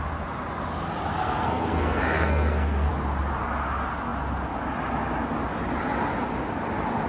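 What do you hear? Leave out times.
Street traffic.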